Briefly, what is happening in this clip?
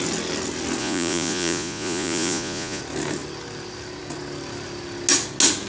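Two Beyblade Burst tops spinning and clashing in a plastic stadium.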